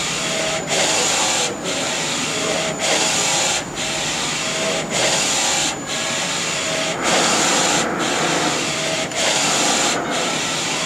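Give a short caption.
NC-610A direct-to-garment textile printer printing: its print-head carriage sweeps back and forth across the platen with a steady mechanical whirr.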